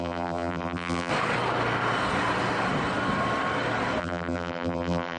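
Airbus A320-family airliner's twin jet engines at takeoff thrust during the takeoff roll, a steady wide roar that swells about a second in as the jet accelerates down the runway.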